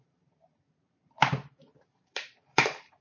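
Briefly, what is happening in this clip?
Hands opening an Upper Deck The Cup hockey card tin and taking out the cards: irregular clicks, taps and scrapes from the tin box, its lid and the cards.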